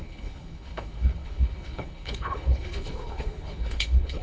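Scattered sharp plastic clicks and knocks from a PCIe power cable connector being handled and pushed into the graphics card's 8-pin power socket, the sharpest click about four seconds in, over dull low bumps from handling.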